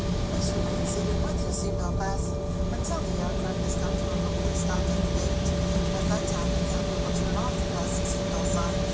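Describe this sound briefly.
Loud, steady cabin noise of an Embraer 170 jet rolling on the ground after landing: its two GE CF34 turbofan engines run with a steady whine of several tones over a constant rumble, heard from inside the cabin. Faint voices sound now and then beneath it.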